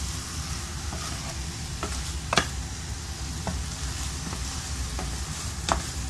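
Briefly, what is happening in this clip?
Scrambled egg and tomato frying in a nonstick pan while a spatula stirs it: a steady sizzle with scattered sharp clicks of the spatula against the pan, over a low steady hum.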